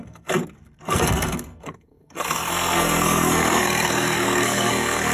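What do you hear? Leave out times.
Milwaukee reciprocating saw cutting through a car's sheet-steel floor pan.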